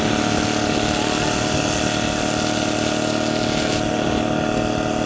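Portable fire pump's petrol engine running steadily at high speed, a constant engine drone with a fixed pitch, while it pumps water through the hose lines to the branches.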